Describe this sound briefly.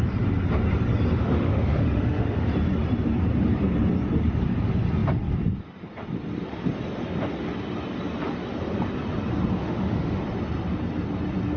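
Heritage passenger coaches of a steam train rolling past on the rails: a steady rumble with wheels clacking over rail joints.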